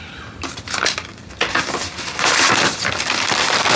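Stiff paper talisman rustling and crinkling as it is handled and unfolded, in a run of short rustles that grow louder, the loudest just before the end.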